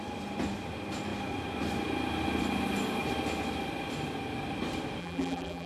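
SNCF BB 15000-class electric locomotive (BB 15052) and its Corail coaches rolling slowly into the platform, with a steady high whine and scattered clicks from the wheels over the rail joints.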